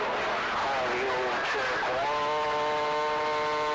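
CB radio receiver hissing with heavy static under a garbled voice coming over the air, then a steady held tone with several overtones from about one and a half seconds in.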